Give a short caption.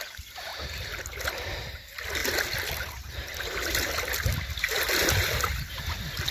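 Shallow water sloshing and lapping in uneven surges as a large sturgeon swims off through the shallows, with wind rumbling on the phone's microphone.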